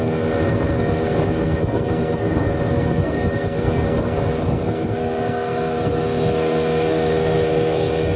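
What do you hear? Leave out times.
Outboard motor of a small river boat running steadily under way: a constant engine drone at one speed, with wind and water noise around it.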